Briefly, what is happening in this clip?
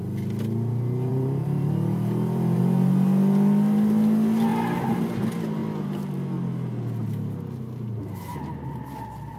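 Subaru Impreza WRX's turbocharged flat-four engine heard from inside the cabin.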